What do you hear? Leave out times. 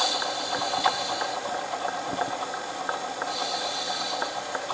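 A scuba diver breathing through a regulator underwater.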